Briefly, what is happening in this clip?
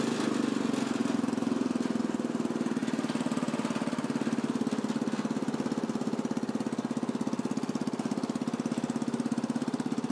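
Murray riding lawn mower's small engine running steadily as the mower is driven over gravel and grass.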